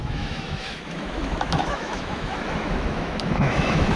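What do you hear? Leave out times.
Surf washing on a sandy beach with wind buffeting the microphone.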